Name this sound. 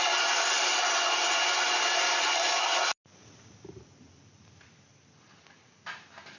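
vacuum cleaner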